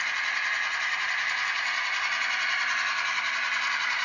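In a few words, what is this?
model train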